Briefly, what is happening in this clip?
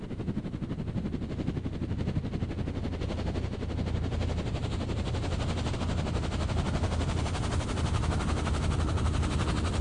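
Helicopter flying past, its rotor blades chopping in a rapid, steady beat.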